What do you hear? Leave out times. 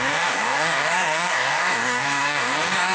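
Chinese-made Stihl 070 clone, a two-stroke chainsaw with a blunt chain, ripping lengthwise through an ironwood (ulin) log; the engine note wavers up and down under load.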